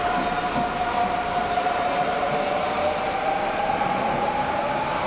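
Kintetsu Urban Liner Next limited express train pulling away from an underground platform: a steady running rumble with a clear whine that rises slowly in pitch as the train gathers speed, echoing in the subway station.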